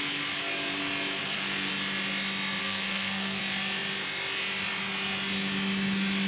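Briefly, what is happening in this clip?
Electric drive motors of a stainless-steel dual-shaft paste mixer running: a steady whirring with a hum that comes and goes.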